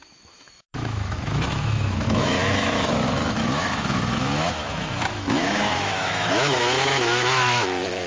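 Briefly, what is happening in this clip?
Dirt bike engines revving up and down as riders pass one after another, each engine rising and falling in pitch as it accelerates and backs off. The sound breaks off abruptly a few times.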